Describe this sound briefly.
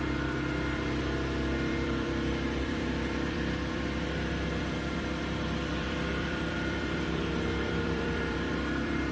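Steady, loud drone of running sulphonation-plant machinery: a constant low hum with several steady tones over an even mechanical rush, unchanging throughout.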